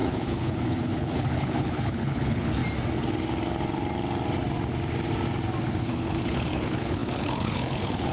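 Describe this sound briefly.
Mud-bogging pickup truck's engine revving hard under load as it churns through a mud pit, its pitch rising and falling.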